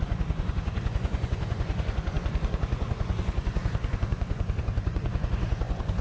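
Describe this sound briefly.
Helicopter rotors turning: the blades beat in a fast, even rhythm over a steady low engine drone.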